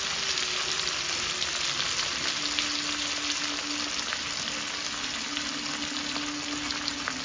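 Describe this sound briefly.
Food sizzling as it fries in hot oil in a pan, with stirring.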